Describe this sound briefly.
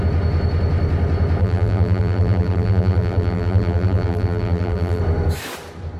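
Full-size diesel-electric locomotive idling.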